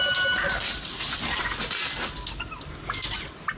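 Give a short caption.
Poultry calling.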